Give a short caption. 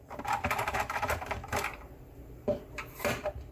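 Irregular clicks and knocks of a Monster Blaster Black speaker's plastic housing and parts being handled during disassembly.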